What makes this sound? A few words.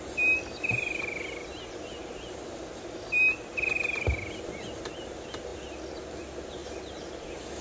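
bird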